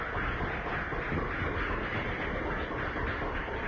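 Audience applauding: a dense, steady clapping.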